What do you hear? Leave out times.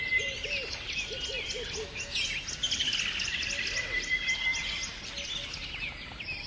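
Dawn bird chorus in African bush: several birds calling over one another.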